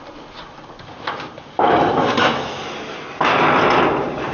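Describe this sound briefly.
Corrugated metal roofing being handled.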